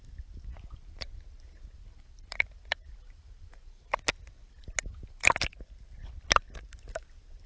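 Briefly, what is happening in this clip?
Sea water sloshing and splashing against a camera floating half-submerged at the surface, over a steady low rumble.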